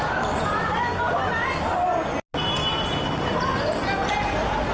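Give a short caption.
Several voices of players shouting and calling to one another across a football pitch, mixed with occasional thuds of the ball being kicked.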